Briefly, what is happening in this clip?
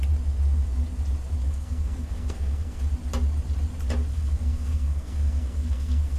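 A steady low rumble runs under a handful of sharp clicks and taps, metal tongs knocking against metal cooking pots as noodles are stirred.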